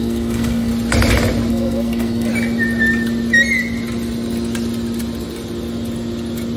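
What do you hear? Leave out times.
Hydraulic metal scrap baler running with a steady hum from its hydraulic power unit while the ejector ram pushes a compressed bale of metal scrap out of the chamber.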